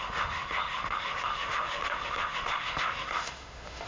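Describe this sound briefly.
A metal spoon stirring a thick, creamy garlic sauce in a ceramic bowl.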